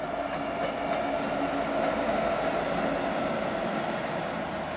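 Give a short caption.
Norfolk Southern diesel-electric freight locomotives passing close by, several units in a row.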